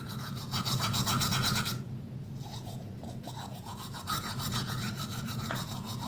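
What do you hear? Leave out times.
Teeth being brushed with a toothbrush.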